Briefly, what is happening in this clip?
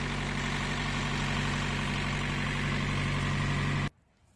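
Diesel engine of a Thermo King trailer refrigeration unit running steadily just after starting, smooth and even.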